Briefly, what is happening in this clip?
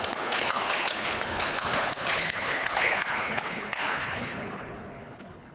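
Table tennis rally in a gym hall: a plastic ball clicking sharply off bats and table, with short high squeaks of shoes on the floor. Later comes a denser stretch of rapid clicks and hiss, with voices in the hall.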